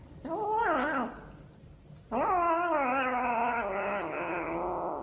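Tabby kitten growling with food in its mouth, guarding its meal: a short growl that rises and falls about half a second in, then a long, wavering growl of about three seconds.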